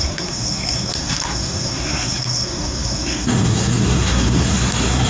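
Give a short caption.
Insects chirring in a steady, high, continuous drone.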